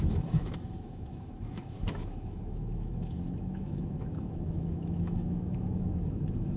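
Car driving at low speed, a steady low rumble of road and engine noise heard from inside the cabin, with a couple of light knocks about a half and two seconds in.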